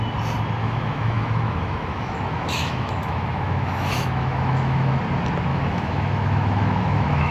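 Steady low rumble of vehicles, growing slightly louder, with two short hisses about two and a half and three and a half seconds in.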